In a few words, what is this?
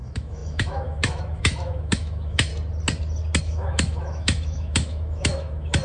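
hammer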